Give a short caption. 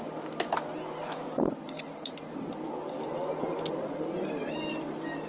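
Small clicks and taps of a transistor and a TV power-supply circuit board being handled as the part is fitted into the board.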